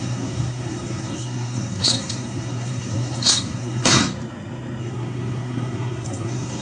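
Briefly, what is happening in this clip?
Sliced onions and green chilli sizzling in oil in an aluminium pressure cooker, with a steel spoon scraping and clinking against the pot at irregular intervals as they are stirred.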